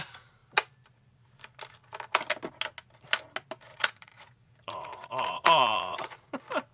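Plastic flippers of a toy desktop pinball game clicking in quick, irregular strokes, with the ball knocking around the plastic playfield. A brief pitched sound with falling tones comes about four and a half seconds in.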